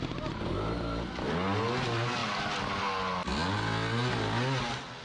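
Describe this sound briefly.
Trials motorcycle engines revved in short, sharp blips, the pitch rising and dropping back several times as the bikes are hopped up rock ledges.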